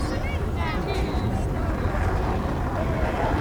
People hanging around a ice cream stand at Nallikari beach during the first proper summer weekend of 2020. Zoom H5 with default X/Y module.
Pohjois-Pohjanmaa, Manner-Suomi, Suomi, 24 May 2020